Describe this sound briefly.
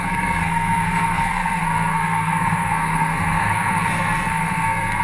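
Mazda MX-5 Cup race car's four-cylinder engine running hard on track, heard from inside the open cockpit with wind rushing past.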